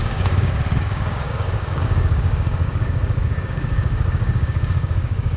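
KTM Adventure motorcycle's single-cylinder engine idling steadily, with no revving. There is one brief click about half a second in.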